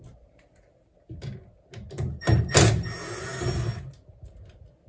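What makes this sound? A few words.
cordless drill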